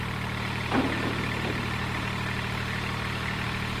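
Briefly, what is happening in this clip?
Toro Greensmaster 3250-D greens mower's diesel engine running steadily at low throttle.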